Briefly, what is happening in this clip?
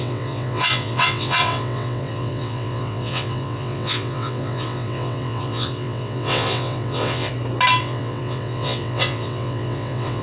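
Scattered sharp clicks and clinks of fingers picking rice and vegetables off a ceramic plate while eating by hand.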